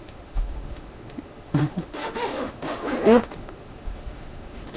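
Zipper on a canvas tent door being pulled, a few rasping strokes between about two and three and a half seconds in.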